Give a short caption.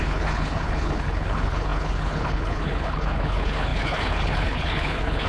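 Tractor engine running steadily with a low, even hum.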